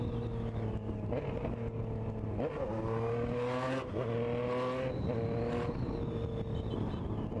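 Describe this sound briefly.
Yamaha MT-09's three-cylinder engine ridden through traffic, its revs climbing and dropping again and again as it accelerates and changes gear.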